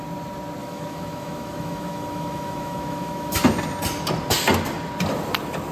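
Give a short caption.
Jud MR-720 single-clamp perfect binder running: a steady machine hum with a held tone, broken by clunks and clatters at intervals as its mechanism cycles.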